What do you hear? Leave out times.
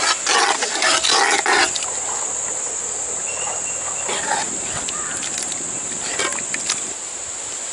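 Coconut milk poured into curry in a clay pot, splashing in loud bursts.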